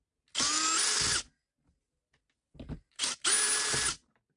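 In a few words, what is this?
drill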